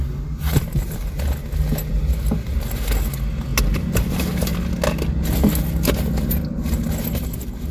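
Rummaging through a fabric crossbody bag: small objects rattling and clinking with a jangle like keys, in many small scattered clicks, over a steady low rumble.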